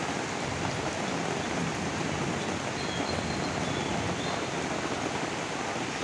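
Steady rain falling on leafy trees and a street: a continuous, even hiss.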